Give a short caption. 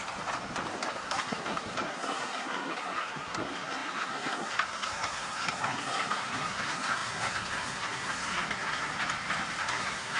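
Steam-hauled train rolling along the rails behind GER Y14 0-6-0 No. 564, its wheels clicking over the rail joints with a steady hiss, growing steadily louder as it comes closer.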